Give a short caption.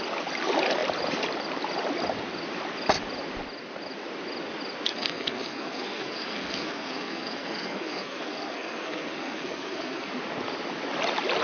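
Steady rush of shallow river water flowing over rocks.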